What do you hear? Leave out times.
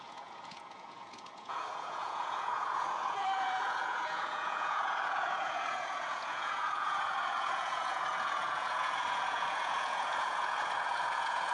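Class 37 diesel sound from a Coastal DCC 37/0 sound file, played through an EM1 speaker in the fuel tanks of a Bachmann OO-gauge Class 37 model: the English Electric engine running under power.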